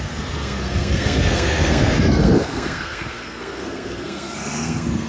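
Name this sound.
car engine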